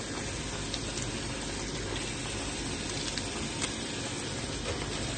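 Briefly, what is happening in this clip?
Kitchen tap running steadily into a stainless steel sink over freshly washed frisée lettuce.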